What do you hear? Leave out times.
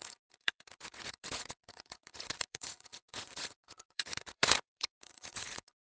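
Old silicone sealant being scraped and picked off a BMW headlight housing: irregular rasping scrapes mixed with small clicks and ticks.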